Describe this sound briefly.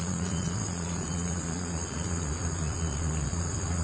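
Steady high-pitched drone of insects, over a low steady hum, with a few faint taps now and then.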